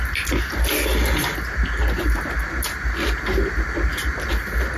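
Soft eating sounds: chewing and wet lip smacks, with scattered small clicks and rustles of fingers mixing rice on metal plates.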